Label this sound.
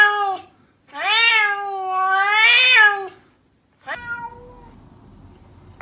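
cat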